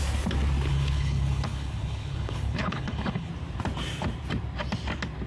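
Irregular small clicks and ticks of a screwdriver working a screw in a plastic lower dashboard panel, with the panel being handled, over a steady low hum.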